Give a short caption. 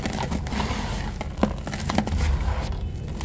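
Dry sand-cement mix being squeezed and crumbled by hand in a container: a dense, irregular crunching and gritty crackling as the clumps break up and the powder is pressed.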